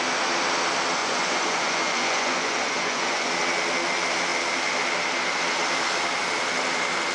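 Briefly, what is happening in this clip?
Airbus A400M's four TP400 turboprop engines running on the ground.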